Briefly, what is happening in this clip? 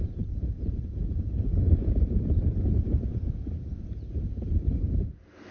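Wind buffeting the microphone, an uneven low rumble.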